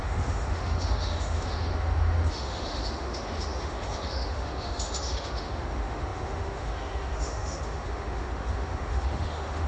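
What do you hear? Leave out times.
Small songbirds chirping and twittering in short, scattered high phrases, over a steady low rumble of background noise.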